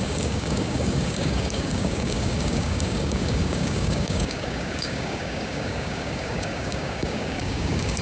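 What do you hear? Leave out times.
Campfire of kindling and green conifer boughs crackling, with sharp single pops scattered through the first two-thirds and fewer later, over a steady background hiss.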